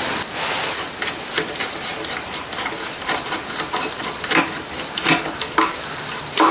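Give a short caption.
Hand disassembly of an ash-veneer chipboard cabinet: scattered clicks and knocks of screws, a screwdriver and the wooden panels on the workbench.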